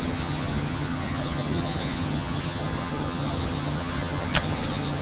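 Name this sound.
outdoor ambience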